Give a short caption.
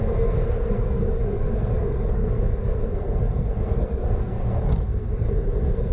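Wind rushing over a GoPro camera on a bicycle ridden at racing speed, a steady loud rumble, with a few faint clicks.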